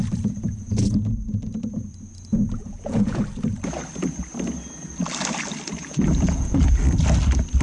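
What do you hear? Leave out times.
A largemouth bass is being played from a fishing kayak: boat and water noise with scattered clicks and knocks.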